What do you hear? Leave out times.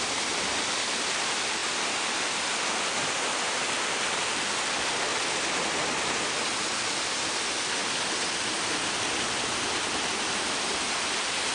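Ocean surf breaking and washing over rocks below a cliff: a loud, steady rush of water.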